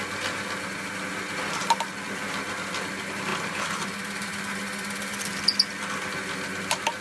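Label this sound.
drill press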